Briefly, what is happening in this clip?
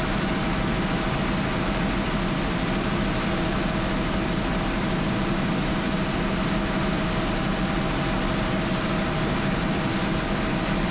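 Helicopter in flight heard from inside the cabin: a loud, unchanging drone of turbine and rotor with a thin, steady high whine over it.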